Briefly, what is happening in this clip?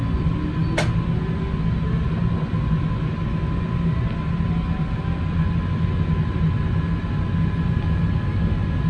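Coaster commuter train heard from inside a passenger car as it pulls away and runs: a steady low rumble.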